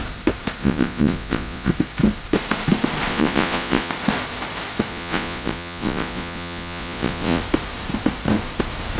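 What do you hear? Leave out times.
Mountain bike rattling and knocking as it rolls over a rough dirt track.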